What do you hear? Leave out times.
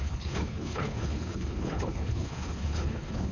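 Scattered light knocks and clicks of hands and tools working at a small boat's diesel in its engine compartment, over a steady low rumble.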